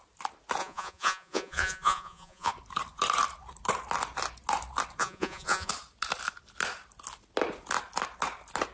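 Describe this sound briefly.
Chalk coated in clay paste being bitten and chewed close up.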